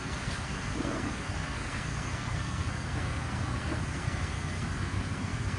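A steady low hum with faint even hiss: indoor background noise with no distinct events.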